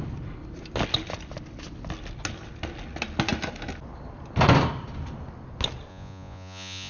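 BMX bike being ridden through tricks: a loud, heavy thud of a landing a little past the middle, with scattered clicks and rattles of the bike before it and a sharper knock shortly after.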